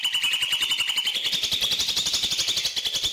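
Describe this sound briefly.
Cucak hijau mini leafbird singing: a few sharp notes, a short break.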